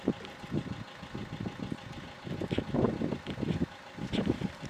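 A car engine idling, with an uneven low rumble that surges and eases every second or so.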